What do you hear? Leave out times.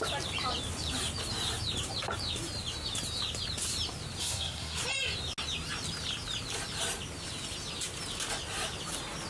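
Chickens clucking in the background, with a few sharp metallic clicks and knocks of utensils against a pot scattered through.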